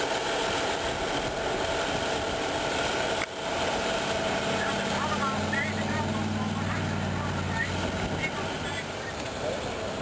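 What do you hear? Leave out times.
Wadloper diesel railcars running in the yard during shunting, a steady diesel engine drone.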